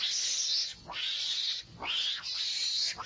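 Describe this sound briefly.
Mongoose (garangan) calls: a loud, continuous run of short, shrill, raspy calls, one after another with only brief gaps.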